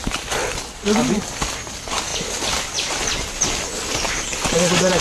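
Footsteps through forest undergrowth and leaf litter: irregular crackling and rustling of twigs and dry leaves underfoot. Quiet voices speak briefly twice, about a second in and near the end.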